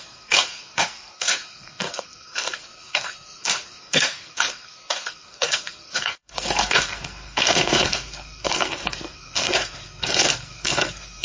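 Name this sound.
knocking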